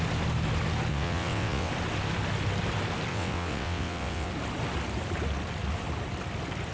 Studland, Dorset, UK - Poole Yacht Club Launch
Boarding the PYC Launch to ferry passengers to swinging moorings. Recorded on a Fostex FR-2LE Field Memory Recorder using a Audio Technica AT815ST and Rycote Softie.
1 April 2012, ~10:00